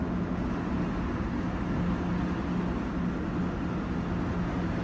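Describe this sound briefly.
Tugboat's diesel engines running steadily: a constant low hum under a loud, even rushing noise.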